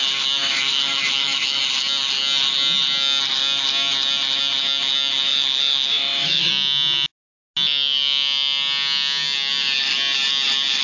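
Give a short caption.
Handheld electric foil shaver buzzing steadily as it shaves stubble on the neck below the beard line.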